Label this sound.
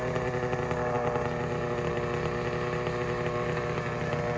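snowmobile engine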